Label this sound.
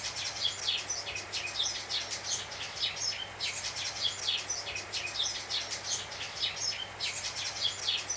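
sparrow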